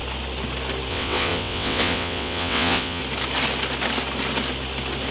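White tissue packing paper crumpling and rustling in irregular crackles as it is pulled by hand out of a cardboard box.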